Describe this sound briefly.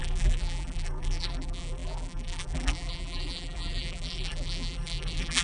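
Small birds chirping continuously in many short, high notes, over low rumble of wind and handling noise, with scattered clicks and rustles of leaves and stems.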